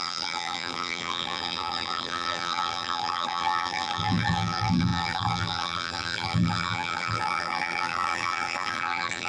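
Air drawn by the suction bulb from the radiator filler neck bubbling through the test fluid of a combustion-leak block tester, a steady fizzing hiss, with a few dull low thumps about four and a half and six and a half seconds in.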